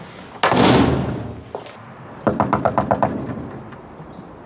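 A heavy wooden front door shut firmly less than half a second in, then a quick run of about eight knocks on the door about two seconds in.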